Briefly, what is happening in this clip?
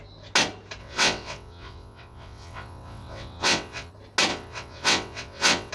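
Barbecue igniter clicking repeatedly to relight a barbecue whose flame has gone out.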